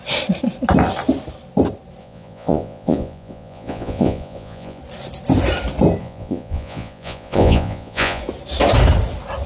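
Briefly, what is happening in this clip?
Bluetick Coonhound puppies scuffling and wrestling on a blanket over a wooden floor.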